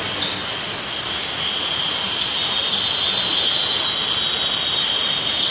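Steady, high-pitched insect chorus, crickets or cicadas, holding several unchanging tones over a background hiss.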